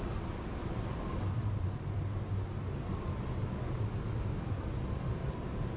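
Steady low rumble of a large exhibition hall's background noise, with a few faint clicks.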